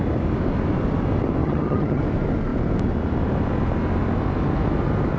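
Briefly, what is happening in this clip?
Yamaha Ténéré 700 World Raid's 689 cc CP2 crossplane parallel-twin running steadily under way at road speed, heard from the bike with road and wind noise. The engine note holds even throughout, with no gear change or sharp revving.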